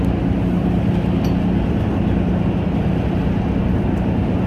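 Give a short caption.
Steady drone of a harbour ferry's engines under way.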